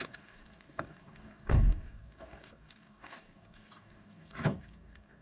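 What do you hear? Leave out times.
Scattered light clicks and rattles.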